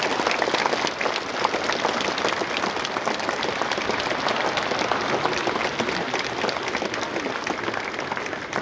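Large crowd applauding, a dense steady patter of many hands clapping, easing off slightly near the end.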